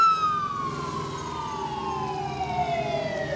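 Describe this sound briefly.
A siren wailing: it climbs, holds.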